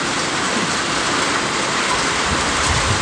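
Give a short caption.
Steady rain falling: an even hiss with scattered faint drop ticks.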